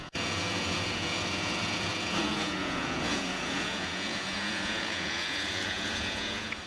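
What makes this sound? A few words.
motorcycle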